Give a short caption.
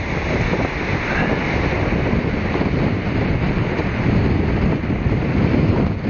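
Wind buffeting the microphone over the steady rush of a river in full flood.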